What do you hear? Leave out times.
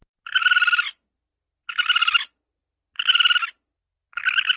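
Weasel calling.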